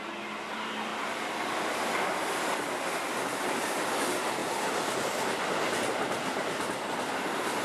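Keihan 8000-series electric limited express train running past close by: a steady, loud rush of wheel and rail noise, with faint clicks of the wheels over the rail joints.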